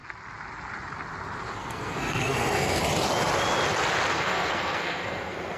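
Jeep Wrangler 4xe plug-in hybrid driving past: a rush of tyre and road noise swells as it passes, about two and a half seconds in, then fades as it drives away. A faint high whine glides up and down through the loudest part.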